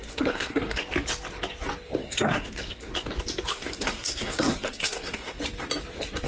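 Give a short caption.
Slurping and chewing as two people eat soup and strips of bamboo shoot and egg, in irregular bursts, with sharp clicks of spoons and chopsticks against glass bowls.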